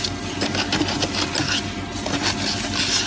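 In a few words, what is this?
clicks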